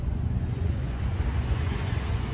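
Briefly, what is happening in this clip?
Street traffic.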